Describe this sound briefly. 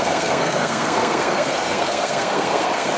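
Diesel-hauled passenger train passing close by.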